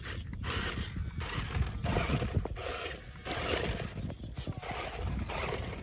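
Toy-grade RC rock crawler driving over a rough, rutted dirt track: its small electric drivetrain runs in spells as the throttle comes and goes, with clatter and clicks from the tyres over dirt clods and a low rumble underneath.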